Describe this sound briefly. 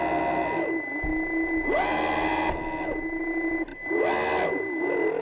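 Electric motors on an underwater camera rig whining, their pitch sweeping up, holding and falling back over and over as they speed up and slow down.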